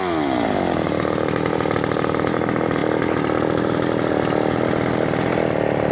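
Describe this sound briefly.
Homelite 23cc two-stroke string-trimmer engine driving a friction-drive motorized bicycle. It runs with its pitch swinging up and down and grows steadily louder.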